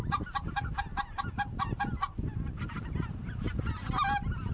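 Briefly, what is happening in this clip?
A large flock of geese calling overhead: many short honks overlapping, thickening into spells of rapid chattering calls now and then, over a steady low rumble of wind noise.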